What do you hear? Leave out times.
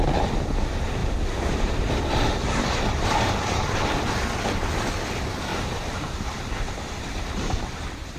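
Skis sliding and turning through snow on a descent, a steady hiss of snow under the skis over wind rumbling on the microphone.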